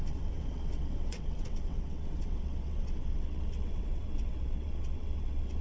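Mercedes-Benz truck's diesel engine and tyre noise heard inside the cab while cruising along the highway: a steady low rumble, with a few faint ticks.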